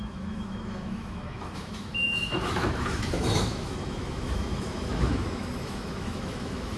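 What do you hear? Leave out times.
CAF metro train's sliding passenger doors opening at a station stop.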